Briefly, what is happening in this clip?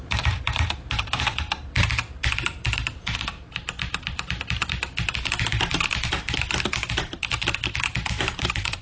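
Fast typing on a Razer BlackWidow TE tenkeyless mechanical keyboard with linear Razer Yellow switches and its stock ABS keycaps, the key strokes coming in quick runs broken by brief pauses. The caps give it a slightly plastic sound.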